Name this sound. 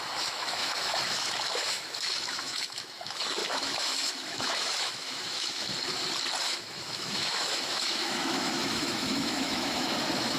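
water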